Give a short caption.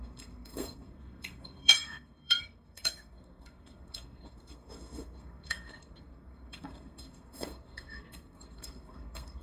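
A man eating noodle soup: quiet chewing and slurping of udon, with scattered clicks of a metal spoon and fork on a ceramic bowl.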